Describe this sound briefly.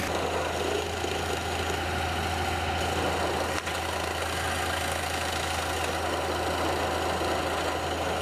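Fire engine's engine running steadily at constant speed while its pump feeds a hose, a strong low hum with a steady higher drone over an even hiss.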